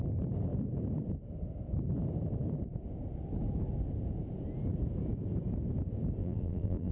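Airflow buffeting the camera microphone on a paraglider in flight: a loud, continuous low rumble that dips briefly about one and a half seconds in.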